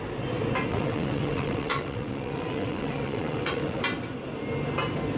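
Busy street-food stall: a steady low rumble of background noise with a handful of sharp, irregularly spaced metal clinks of utensils.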